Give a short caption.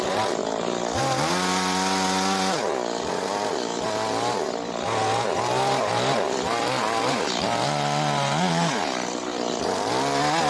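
Stihl two-stroke chainsaw revving up and dropping back toward idle again and again as it makes short carving cuts into a birch log.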